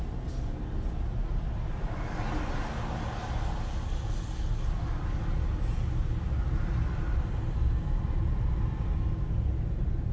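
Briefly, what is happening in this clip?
Daihatsu Tanto Exe kei car driving on a wet road, heard from inside the cabin as a steady low engine and road rumble.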